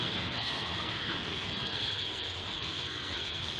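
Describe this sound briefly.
Freight train of coal hopper cars rolling past: a steady rumble of wheels on rail with a continuous high hiss over it.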